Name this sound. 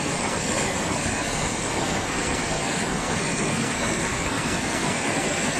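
rushing noise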